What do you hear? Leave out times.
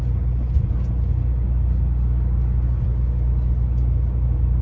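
A steady low mechanical hum runs throughout.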